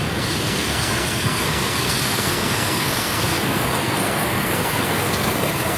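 A steam locomotive rolling past on the tracks, giving a steady running noise of wheels and running gear with no distinct exhaust beats.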